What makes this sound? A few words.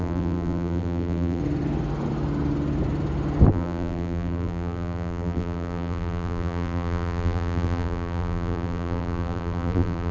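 tractor engine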